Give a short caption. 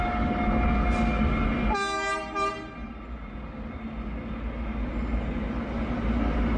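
Huwei Sugar Factory narrow-gauge sugarcane train sounding its horn.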